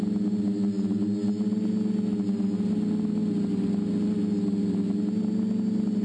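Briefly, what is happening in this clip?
Multicopter's electric motors and propellers humming steadily in flight, the pitch wavering slightly as the motor speeds shift.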